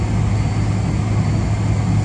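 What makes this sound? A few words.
airplane cabin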